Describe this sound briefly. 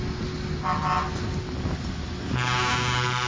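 Truck air horns sounding a series of steady blasts.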